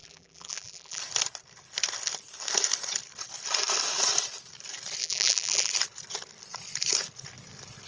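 Dry fallen oak leaves crackling and rustling as fingers brush and lift them aside around a cluster of chanterelle mushrooms, a run of many small crisp crunches.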